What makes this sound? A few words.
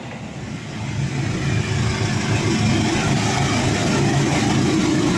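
train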